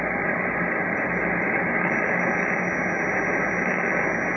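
Steady hiss of band noise from a uBitx HF transceiver's speaker, the receiver switched on and tuned to 14.246 MHz on upper sideband. The hiss is muffled, with no treble above the receiver's narrow audio passband.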